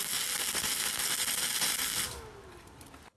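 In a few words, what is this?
welding arc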